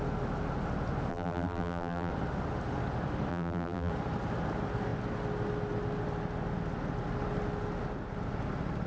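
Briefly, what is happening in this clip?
Steady drone of an offshore service vessel's engines and onboard machinery running close by.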